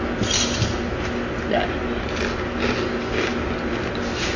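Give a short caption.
A few scattered light clicks and crackles as a piece of crispy fried chicken is handled on a plate, its crust breaking off, over a faint steady room hum.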